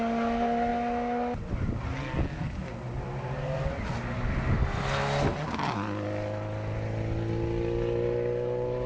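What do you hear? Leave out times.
Rally car engine idling with a fast, lumpy pulsing beat. After a sudden cut, rally cars accelerate hard away on the road.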